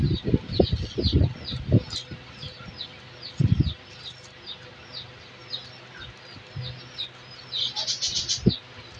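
Small birds chirping in the background, a steady run of short chirps about three a second that thickens briefly near the end. Over it come close rustles and thumps of hands handling the paper- and foil-backed sheets of silver leaf, loudest at the start and again about three and a half seconds in.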